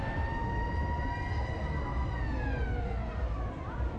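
Swing ride's drive motor whining at a steady pitch, then falling in pitch from about two seconds in as the ride begins to slow, with a brief upward glide near the end. Wind rumbles on the rider-held microphone throughout.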